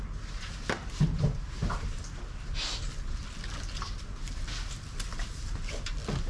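Split firewood logs being tossed and stacked, giving scattered wooden knocks and clunks at uneven intervals.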